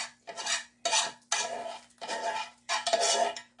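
A long coated spoon stirring soup and scraping against the sides of a metal cooking pot. There are about six strokes, each a little over half a second long, with short gaps between them.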